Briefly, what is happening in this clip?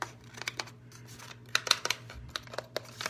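Fingernails tapping and scratching on the plastic body of a Fujifilm Instax Mini 7S instant camera: quick, irregular clicking taps with a few short scratchy rubs.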